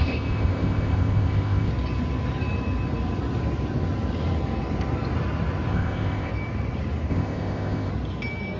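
Steady low rumble and din of a large exhibition hall, with a faint steady high hum and a few short high pings near the end.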